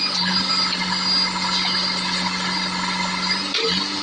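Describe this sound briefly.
JCB 3DX backhoe loader's diesel engine running with a loaded front bucket.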